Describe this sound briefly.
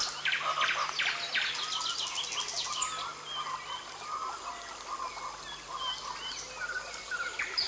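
Rainforest ambience: many birds and frogs calling at once, with rapid high trills coming and going over a steady chorus of lower pulsing calls.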